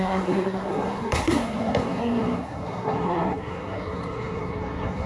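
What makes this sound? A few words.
car engine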